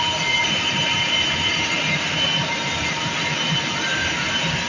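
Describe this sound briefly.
Steady machinery noise of a chiller plant room: a large centrifugal water chiller and chilled-water circulating pumps running, a constant rumble with a steady high whine in it.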